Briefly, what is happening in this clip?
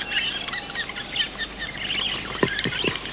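Wild budgerigars chirping and chattering in a steady run of short high calls.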